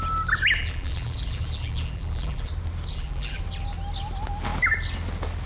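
A bird singing two phrases, each a long steady whistle ending in a quick upward flourish, with fainter high chirping behind.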